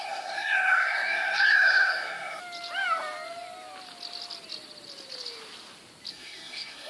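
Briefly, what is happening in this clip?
Two domestic cats caterwauling at each other in a fight standoff: long, drawn-out yowls that waver up and down in pitch, at times two voices overlapping, with short pauses between calls. It is the threat call of cats squaring off before or during a fight.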